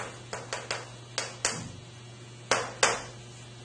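Chalk striking and writing on a blackboard: about eight sharp taps, the two loudest close together near the end.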